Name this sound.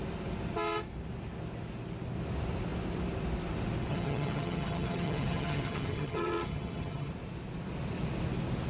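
bus horn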